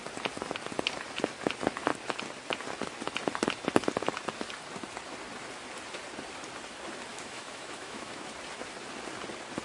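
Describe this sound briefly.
Rain falling, a dense patter of drops striking a nearby surface over a steady hiss.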